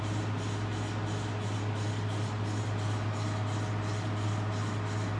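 Steady low hum with a faint even hiss: room tone, with no distinct sound standing out.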